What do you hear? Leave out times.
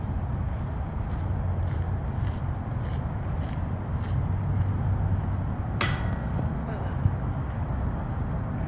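A disc golf basket's metal chains and tray jingling and clanking as discs hit and drop in. There are two bursts of ringing metal.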